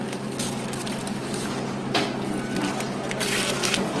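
Parchment paper rustling and crackling as it is peeled away from the sides of baked sponge cakes, with soft handling noises and a short knock near the end.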